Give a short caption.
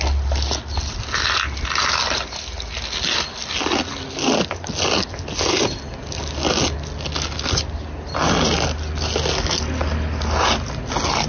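Knife cutting raw beef liver on a wooden cutting board.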